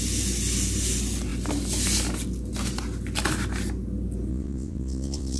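A soft hiss of coarse tumbling grit pouring into a rock tumbler's barrel of water and rocks, fading about one and a half seconds in, then a few brief crinkles of the plastic grit bag.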